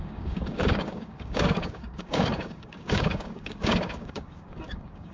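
Lawn-Boy push mower's recoil starter being pulled five times in quick succession, each pull a short whirring rush as the engine turns over without catching, even with Seafoam spray in the intake.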